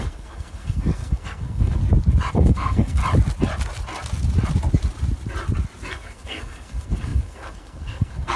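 Irish wolfhound puppies and their mother at play: dog panting and short whines over irregular low thumps.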